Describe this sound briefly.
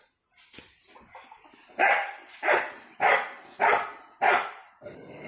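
A dog barking.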